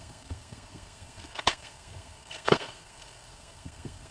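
Two sharp clicks about a second apart, with a few faint ticks between, as an X-Acto hobby knife cuts and pries around the punched centre hole of a clock face board.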